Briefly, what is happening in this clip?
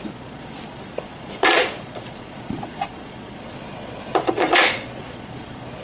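Clicks and clacks of small hard parts being handled and set down on a tabletop, in several short clusters with quiet between them.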